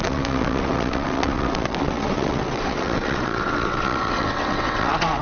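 Motorcycle engine running at road speed, with heavy wind rumble on the microphone. A steadier, higher engine note holds from about halfway through until near the end.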